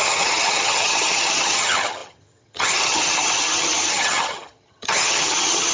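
Ninja electric food chopper's motor running in three pulses of about two seconds each, with short breaks between, grinding toasted bread into breadcrumbs.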